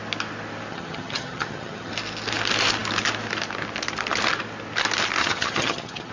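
Anti-static plastic bag crinkling as a motherboard is slid out of it: a few light clicks at first, then three loud bursts of crinkling over the second half.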